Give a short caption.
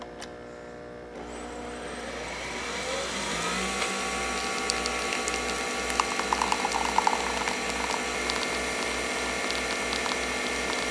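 Nespresso VertuoLine capsule machine brewing: after a low hum.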